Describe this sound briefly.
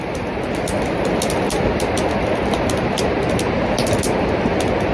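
Campfire crackling in a fire pit: sharp, irregular pops over a steady hiss.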